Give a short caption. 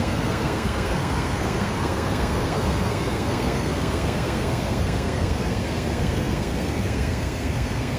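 River water pouring over a small stone weir and rushing through white-water rapids, a steady, even rushing that does not let up.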